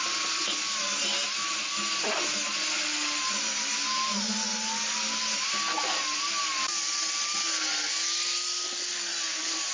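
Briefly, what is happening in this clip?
Angle grinder fitted with a sanding pad running with a steady high whine and hiss, sanding wooden slats.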